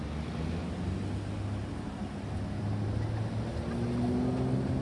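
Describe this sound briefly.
Lamborghini Urus twin-turbo V8 exhaust at low revs, over street traffic noise.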